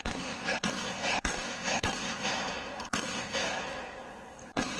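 Six shots from a semi-automatic long gun fired at a shooting stage. The first four come at a steady pace about 0.6 s apart, then one about three seconds in and a last one near the end, each with a short echo.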